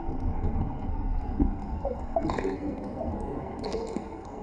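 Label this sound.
underwater ambience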